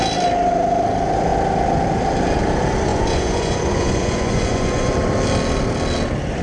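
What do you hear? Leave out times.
Go-kart motor running at speed, its pitch rising and falling through the corners.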